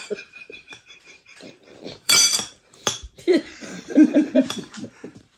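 Spoons and forks clinking against china plates at a meal table: a few sharp ringing clinks, the clearest about two seconds in and another near the end, amid bursts of laughter.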